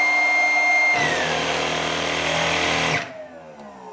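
12V two-stage inflatable air pump with its outlet blocked: the high-volume fan whines steadily, then about a second in the relays switch it over to the reciprocating piston pumps, which run loud with a low hum while the fan's whine falls away. A little after three seconds the piston pumps cut off suddenly as the pressure switch trips at its low setting, and the motors spin down with a falling whine.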